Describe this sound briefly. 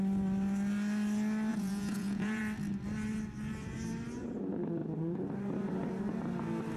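Fiat Punto autocross race cars revving hard on a dirt track, engine pitch climbing and dropping again and again with gear changes and lifts.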